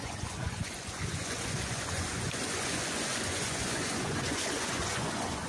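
Sea waves washing against the rocks of a breakwater, with wind rumbling on the microphone; the wash swells louder a little past the middle, then eases.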